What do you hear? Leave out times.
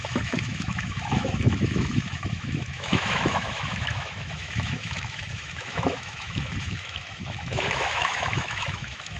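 Water streaming and gurgling through a cut in a mud embankment into a shallow pit.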